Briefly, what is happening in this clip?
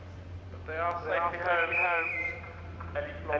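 A man's voice narrating, in several phrases with short pauses between them, over a steady low hum.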